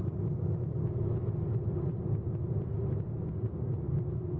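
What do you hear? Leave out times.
A vehicle running at a steady speed: a constant hum over heavy low road rumble that holds even throughout.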